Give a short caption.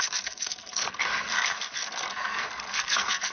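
Water splashing and pouring as stream snails are washed and drained in a plastic basin.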